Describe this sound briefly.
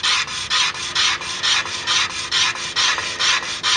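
Fire plow: a western red cedar plow stick scraped rapidly back and forth along a charred groove in a western red cedar board, wearing the wood into char dust to build a coal.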